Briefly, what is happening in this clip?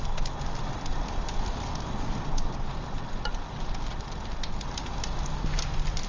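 A metal spoon scraping and clinking against a saucepan a handful of times as thick curry filling is spooned out, over a steady low hum.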